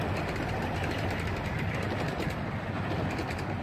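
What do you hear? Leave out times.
Double-headed 15-inch gauge miniature steam train passing close over a small rail bridge: wheels clattering on the rails and the locomotives' exhaust, loud and steady.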